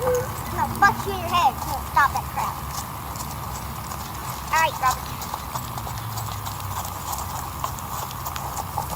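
A horse's hoofbeats as it moves across a grass field, under a steady low rumble. A few short rising calls stand out, between about one and three seconds in and again about five seconds in.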